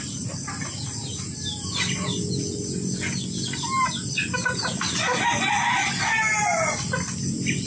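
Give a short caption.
Kelso gamecocks crowing several times, with clucking between the crows.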